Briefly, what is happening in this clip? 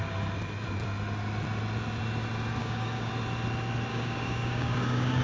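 Yamaha FJR1300's inline-four engine under way on a winding road.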